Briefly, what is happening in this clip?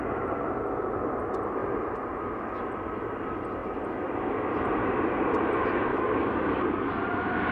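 Airbus A380-841's four Rolls-Royce Trent 900 turbofans on landing approach, flying low past.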